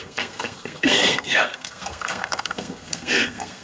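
Hushed whispering and rustling, in short hissy bursts with scattered small clicks and knocks.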